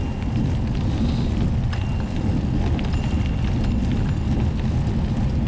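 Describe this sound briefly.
Steady low wind rumble buffeting the microphone of a camera carried on a moving bike, with scattered light clicks and rattles.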